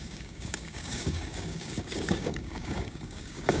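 Wind buffeting the microphone, a steady rumbling noise, with crinkling and knocking from plastic grocery packaging being handled; several sharp clicks, the loudest near the end.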